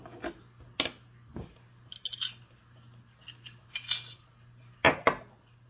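Scattered clicks and light metallic clinks of a Glock 19 pistol's slide and parts being handled and set down during field stripping, a few sharper knocks near the end.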